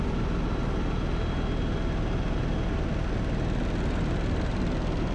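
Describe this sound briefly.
Helicopter in steady cruise heard from inside the cabin: a loud, constant drone of the turbine engine and rotor, with a low hum underneath and faint steady whines above.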